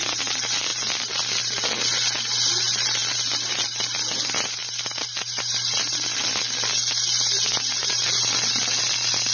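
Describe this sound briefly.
Gasless flux-cored MIG welding with a Taiwan Power MIG200i inverter welder: the arc crackles and sizzles steadily.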